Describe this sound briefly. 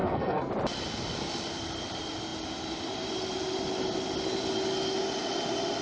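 The four turbofan engines of a KLM Boeing 747-400 spool up to takeoff power.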